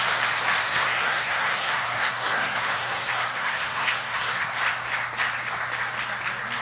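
A roomful of seated guests applauding, many hands clapping together; the applause thins out and fades near the end.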